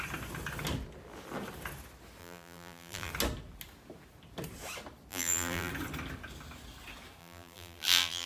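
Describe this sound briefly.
Someone moving about a small room: footsteps on a wooden floor and rustling, with a string of short scuffs and swishes.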